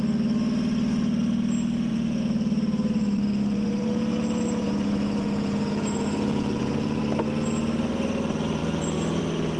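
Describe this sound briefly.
Off-road 4x4's engine running steadily under load, its pitch slowly drifting up and down.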